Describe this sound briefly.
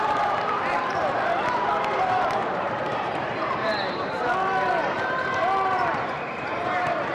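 A youth basketball game in a large hall: the ball bouncing on the court, many short sneaker squeaks, and indistinct voices, with short high referee whistle blasts several times.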